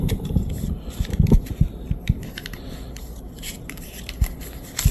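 Hands handling a small plastic Quad Lock vibration dampener and its cardboard backing card: scattered light clicks, scrapes and paper rustles as the part is worked off the card.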